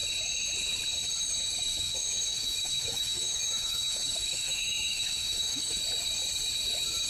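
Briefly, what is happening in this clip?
Night insect chorus of crickets: several high, steady trills running on without a break.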